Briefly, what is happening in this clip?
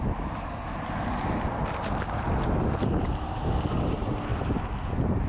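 Road traffic.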